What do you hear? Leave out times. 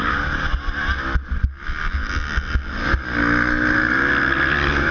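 Dirt bike engine revving up and down over and over as the rider opens and closes the throttle through the gears.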